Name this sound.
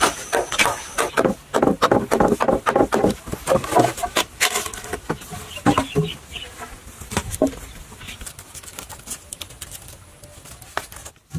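hand tools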